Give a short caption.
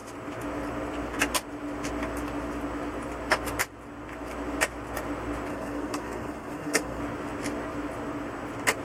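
Plastic reflector sheet of a TV's LED backlight being handled and pressed into place over the LED strips in the metal back tray: scattered light clicks and taps, about a dozen, over a steady background hum.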